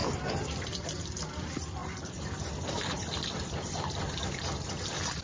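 Water running steadily from a garden hose and splashing.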